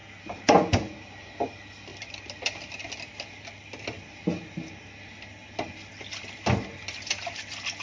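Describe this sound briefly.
Wire whisk beating a yogurt-and-starch mixture in a small bowl.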